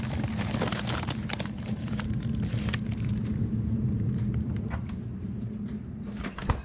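Plastic bags and frozen food packages rustling and being shoved around inside a refrigerator's freezer compartment, crinkling and clicking over a steady low hum. The freezer door shuts with a single thump about six and a half seconds in.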